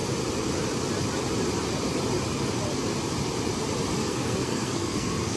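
Steady rushing of a shallow stream running over rocks and a small cascade, an even noise with no separate sounds in it.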